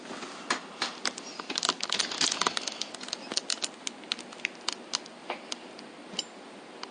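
Sharp crinkly clicks and ticks, bunched thickly about two seconds in and then scattered: handling noise as a mealworm is put into a leopard gecko's enclosure.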